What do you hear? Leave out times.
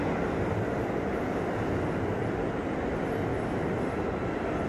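R160 subway train pulling out of the station and running past at close range, its wheels and motors making a loud, steady noise.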